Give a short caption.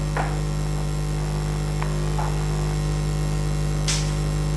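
Steady electrical mains hum, with a handful of short clicks scattered through it.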